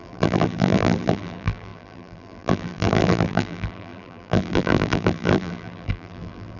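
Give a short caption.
Daytime aerial firework shells bursting overhead, each breaking into a rapid cluster of sharp bangs and crackles.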